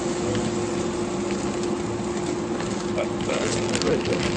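Hardwood pellets pouring from a bag into the metal hopper of a Green Mountain pellet grill: a steady stream of small wooden pellets with scattered clicks, over a steady hum.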